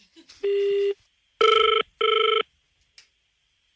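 Telephone line tones heard by the caller: two short steady beeps, then, about one and a half seconds in, a buzzing double-ring ringback tone (two short rings in quick succession), the sign that the called phone is ringing.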